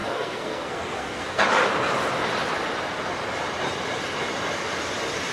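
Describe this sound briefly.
Freight train wagons rolling past: a steady rumble and clatter of steel wheels on the rails.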